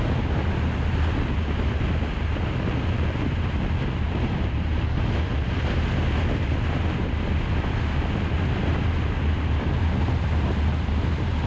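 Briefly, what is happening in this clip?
Steady wind rush buffeting the microphone of a camera mounted on a moving car, over a constant deep rumble from the car's engine and tyres on asphalt.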